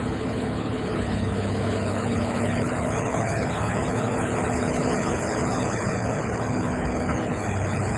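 Sumitomo hydraulic excavator's diesel engine running steadily under working load, a low even drone, as the boom swings toward the structure.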